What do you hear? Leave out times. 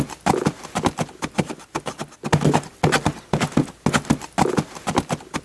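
Hoofbeats.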